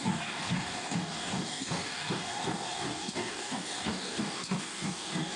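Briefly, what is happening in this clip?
Steam locomotive exhaust beats as a train pulls away.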